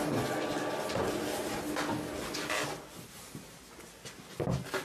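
Soft thumps and wooden knocks of bread dough being handled and set down on a floured wooden table, several in the first three seconds and a sharper knock about four and a half seconds in.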